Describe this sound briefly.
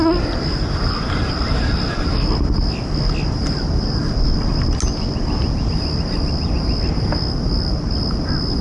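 Insects calling in a steady, high, evenly pulsing chorus, over a low rumbling background.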